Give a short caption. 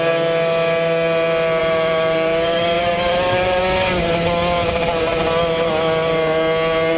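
Yamaha 100cc two-stroke kart engine running at racing speed, heard from on board the kart.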